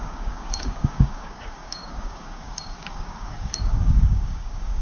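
Spinning reel ticking as a hooked fish is reeled in: short, sharp metallic ticks with a slight ring, about one a second.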